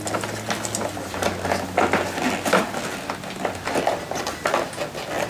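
Hands tucking wiring and plastic fuse holders into place on an ATV: scattered light clicks and rustles, with a couple of sharper clicks about one and a half and two and a half seconds in.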